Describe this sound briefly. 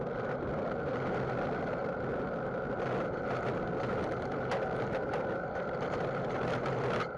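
Riding noise on a mountain bike rider's action camera.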